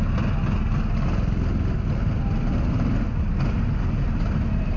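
Go-kart engine running steadily close by, a dense low rumble that holds an even level throughout.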